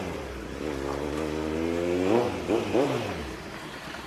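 Kawasaki Z900 inline-four engine revved in short throttle blips. There is one at the very start and two more about two and a half and three seconds in, each a quick rise and fall in pitch, with steady running in between as the bike pulls away.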